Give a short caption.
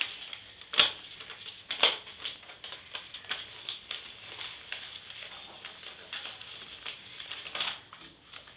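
Sheets of white paper being handled and folded: irregular rustling and crinkling broken by crisp snaps, with a couple of louder ones.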